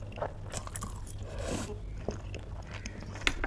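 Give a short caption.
Close-miked eating of spicy instant noodles.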